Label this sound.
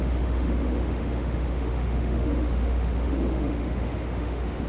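ambient noise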